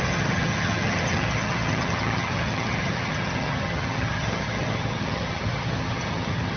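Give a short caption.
Steady low motor hum with a faint wash of noise, like distant traffic.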